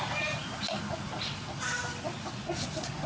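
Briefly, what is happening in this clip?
Chickens clucking in the background while a kitchen knife slices through a red onion, with a few sharp taps of the blade on the wooden chopping board.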